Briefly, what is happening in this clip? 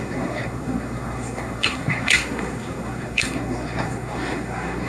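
Close-miked chewing and mouth sounds.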